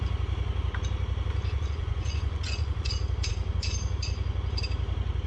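An engine idling steadily with a fast low throb. From about two seconds in, a run of light metallic clinks comes at about two or three a second.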